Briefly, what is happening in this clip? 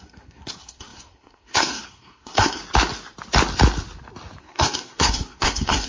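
Competition pistol firing a rapid string of about a dozen shots, mostly in quick pairs, with short gaps between groups as the shooter moves between positions during an IPSC stage.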